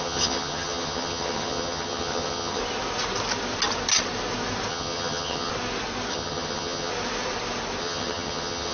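Steady droning hum of a honeybee colony around an open hive, with one sharp click about halfway through.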